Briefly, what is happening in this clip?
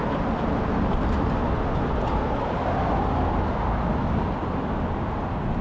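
City street traffic noise with an uneven low rumble of wind on the microphone of a moving bicycle.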